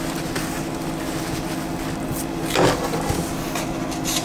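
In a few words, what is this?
paper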